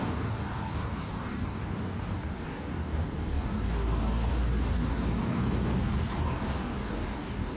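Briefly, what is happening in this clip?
City street ambience.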